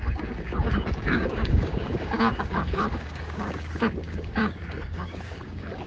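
A flock of domestic ducks quacking over and over as they crowd in to be fed, the calls short and overlapping.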